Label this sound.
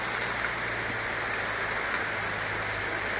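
ambience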